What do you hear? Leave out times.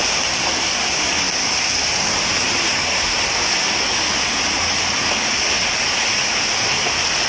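Steady rain falling, an even hiss with no single drops or other events standing out.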